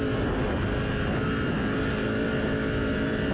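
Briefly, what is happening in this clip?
Can-Am Renegade XMR 1000 ATV's V-twin engine running steadily under way, holding a fairly even pitch.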